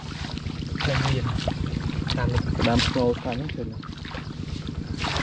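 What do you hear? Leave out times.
Footsteps splashing and squelching through shallow water and mud, with repeated short splashes, over a steady low hum.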